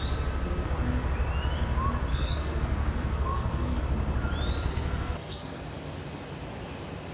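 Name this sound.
bird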